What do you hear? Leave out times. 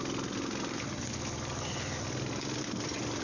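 The small engine of an open off-road utility vehicle, running steadily under light throttle as it crawls over rough, rocky woodland ground.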